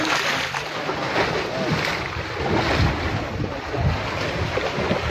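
Wind buffeting the microphone over sea water sloshing and splashing against the side of a boat, where a hooked cobia is being hauled up on a handline.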